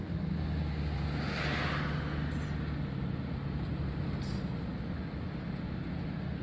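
Steady engine and road noise of a moving car, heard from inside its cabin: a low even drone, with a short rush of hiss about one and a half seconds in.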